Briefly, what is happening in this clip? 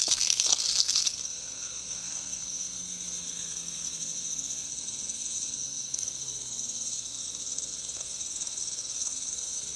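Steady high-pitched drone of insects.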